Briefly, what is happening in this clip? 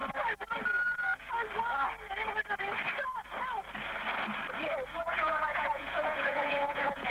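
Recorded police radio traffic: voices over a narrow, crackly two-way radio channel.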